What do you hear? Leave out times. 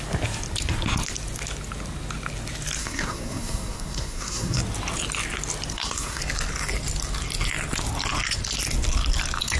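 Close-miked chewing of soft frankfurter sausages (wurstel), with irregular mouth clicks and smacks.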